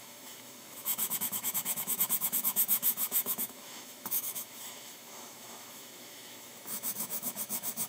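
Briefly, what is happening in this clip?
Pencil sketching on paper: runs of quick, scratchy shading strokes, broken by several short pauses.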